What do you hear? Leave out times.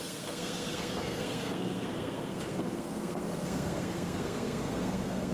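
Tokyo Metro 08 series electric train pulling slowly into a station: wheels clicking over rail joints under the whine of its traction motors, which falls in pitch as it slows.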